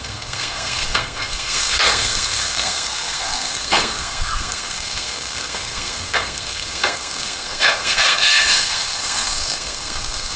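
Folded tortilla tacos sizzling faintly on a Blackstone flat-top griddle, while a metal spatula scrapes and clicks against the steel cooktop several times as it slides under the tacos to lift them off.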